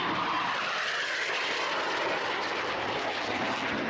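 Loud jet noise of Northrop F-5E fighter jets flying past, their twin General Electric J85 turbojets making a steady rushing sound that swells in the first half second and then holds.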